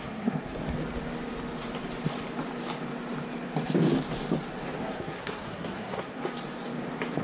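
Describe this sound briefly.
A steady low mechanical hum, like a fan, under soft intermittent rustling and light knocks of hay being handled.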